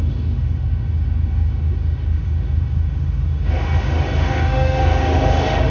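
Diesel locomotive air horn on an approaching BNSF coal train, one long blast starting a little past halfway and stopping just before the end, sounded for the grade crossing. A steady low rumble runs underneath.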